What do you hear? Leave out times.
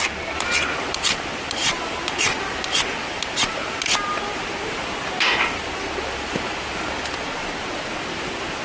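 Irregular sharp snaps and clicks of kindling and paper being handled while a campfire is being laid to light.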